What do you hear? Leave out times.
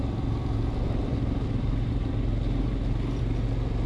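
Motorcycle engine running steadily as the bike rides along a rough dirt track.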